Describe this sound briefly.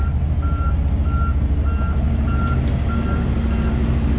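Diesel engines of heavy earthmoving machinery, a crawler excavator among them, running steadily.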